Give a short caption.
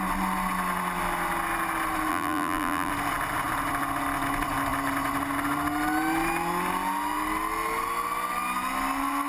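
Sportbike engine heard from a camera mounted on the bike, its pitch rising and falling with throttle and speed through the corners.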